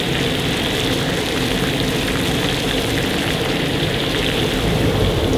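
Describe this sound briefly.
Water at a rolling boil in a small saucepan on a gas burner: a steady bubbling hiss.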